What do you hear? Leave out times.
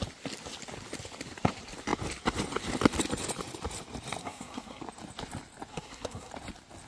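Footsteps of several people walking on dry, stony dirt ground.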